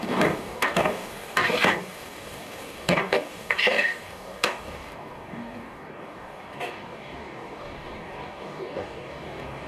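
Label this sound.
cooking pot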